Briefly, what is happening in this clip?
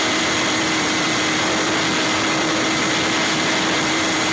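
Electric motor and propeller of a Bix3 foam FPV plane, picked up by the onboard camera.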